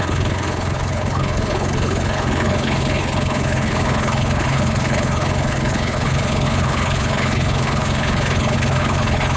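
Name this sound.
generator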